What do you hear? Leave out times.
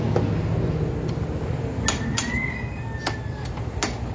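Claw hammer tapping a screwdriver used as a drift against the scooter's steering-stem nut, seating newly fitted steering-head (knuckle) bearings: a series of sharp metal-on-metal taps at uneven intervals.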